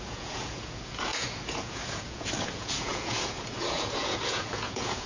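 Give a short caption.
Tape being picked at and peeled off a packaging box.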